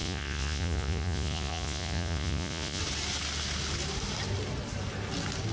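Ground-level plaza fountain jets spraying and splashing onto paving, a steady watery hiss that swells briefly midway, over a steady low hum, with distant voices of people and children.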